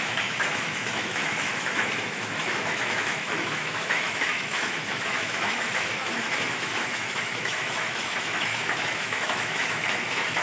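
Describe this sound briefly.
Heavy rain falling steadily, a dense hiss thick with the patter of individual drops.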